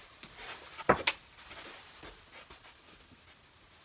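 A stiff cardboard template bumped up against a wooden ceiling while being held in place for a test fit: two sharp knocks close together about a second in, then a few faint taps and handling sounds.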